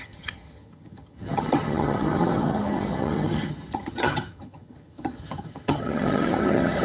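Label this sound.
motor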